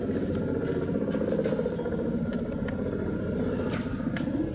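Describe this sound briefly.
Firefighting helicopter in flight, its rotor giving a steady, rapid low beat, with a few sharp clicks over it.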